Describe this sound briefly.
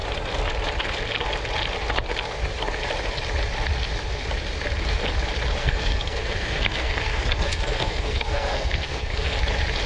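Steady rumble and rush of travel over a gravel road, tyre noise mixed with wind on the microphone.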